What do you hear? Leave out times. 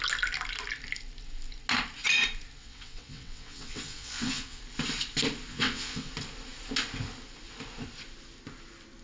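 Tea poured from a ceramic teapot into cups.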